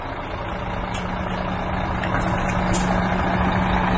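Scania 124C 420 dump truck's diesel engine running steadily at idle, a low hum with a steady tone that grows gradually louder.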